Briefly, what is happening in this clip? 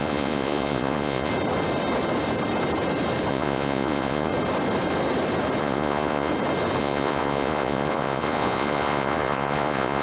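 Electric motor and propeller of a homemade RC plane (a 60%-scale FT Explorer) running steadily in flight: a steady high whine over a dense rush of air noise.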